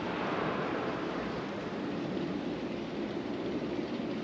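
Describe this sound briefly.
Steady rush of wind on the microphone, with a low rumble underneath.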